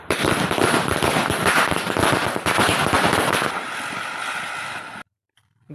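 Fireworks crackling: a rapid, dense run of sharp cracks for about three and a half seconds, thinning into a steadier fizzing hiss, then cut off suddenly.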